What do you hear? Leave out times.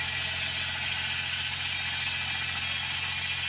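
A 36-inch circular sawmill running steadily, with a constant low hum from its drive and a high whir from the spinning blade.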